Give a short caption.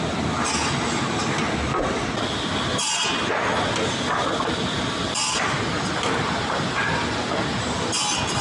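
Table circular saw cutting rubberwood boards into short pieces over steady sawmill machine noise.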